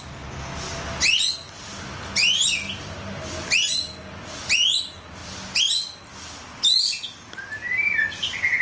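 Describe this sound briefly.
White-rumped shama (murai batu) calling.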